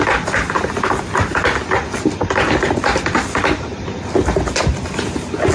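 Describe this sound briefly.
Kittens scrambling and play-fighting over carpeted scratcher ramps.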